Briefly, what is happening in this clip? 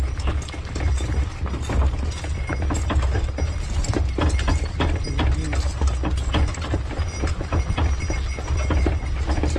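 Hooves of a driven pair of horses clip-clopping steadily, many irregular hoof strikes throughout, over a steady low rumble.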